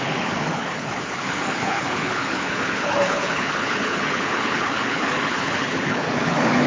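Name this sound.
road traffic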